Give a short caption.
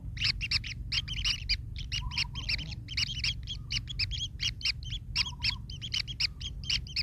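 Kingfisher nestlings in an earth burrow, chirping rapidly and without a break in high, dense calls.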